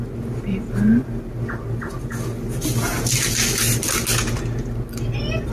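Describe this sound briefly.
Baking paper and paper towels rustling in short bursts as gloved hands pick them up and move them.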